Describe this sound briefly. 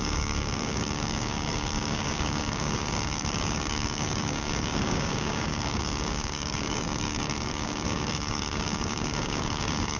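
Honda Ruckus 49cc four-stroke single-cylinder scooter engine running at a steady cruising speed under wind noise.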